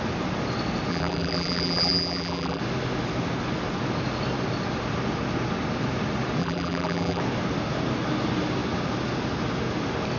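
Steady rumbling vehicle noise with a brief high squeal about one and a half seconds in.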